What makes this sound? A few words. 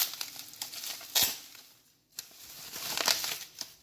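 bubble wrap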